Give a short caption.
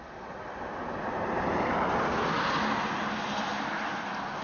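A pickup truck drives up close past.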